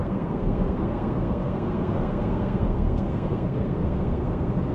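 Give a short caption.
Steady road and tyre noise inside the cabin of a Tesla Model Y Performance on the move, a low rumble with no engine note.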